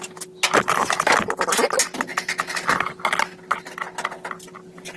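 Irregular small metal clicks and taps from a hand nut driver working on the quarter-inch hex nuts of a Whirlpool Duet front-load washer's cabinet, over a faint steady hum.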